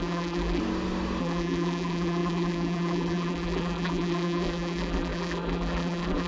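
A steady low hum over faint hiss, with no speech.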